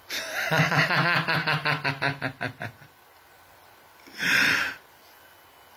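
A woman laughing: a quick run of about a dozen 'ha' pulses that tails off, then a short breathy burst about four seconds in.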